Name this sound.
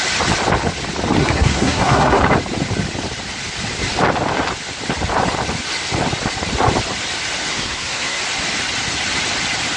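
wind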